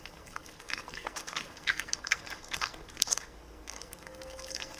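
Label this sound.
dog chewing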